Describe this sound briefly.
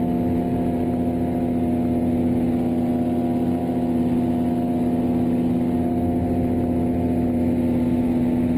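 Two-seat paramotor trike's engine and propeller running at a steady cruising throttle in flight: one even drone that holds its pitch throughout.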